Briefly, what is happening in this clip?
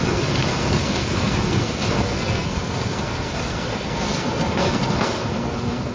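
Tram running on street track, its wheels rumbling with a few sharp clicks over rail joints.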